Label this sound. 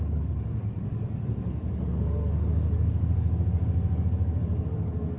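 bus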